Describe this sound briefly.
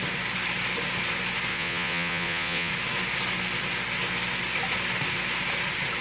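Saltwater aquarium water circulating: a steady rush of moving, bubbling water with a low, even pump hum underneath.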